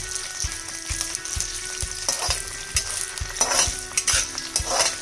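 Diced boiled potato frying in hot oil in a metal kadai, sizzling steadily, while a steel spatula scrapes and turns the pieces against the pan several times.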